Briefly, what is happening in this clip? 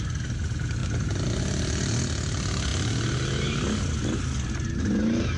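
ATV engine running under load and revving, its pitch repeatedly rising and falling.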